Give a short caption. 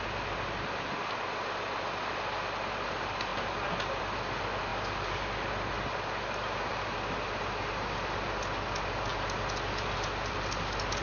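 Steady outdoor rumble of idling vehicle engines and street traffic.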